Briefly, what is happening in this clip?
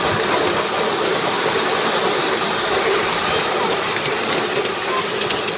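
Miniature ride-on train running along its small-gauge track, a steady rumble and clatter of wheels on rail.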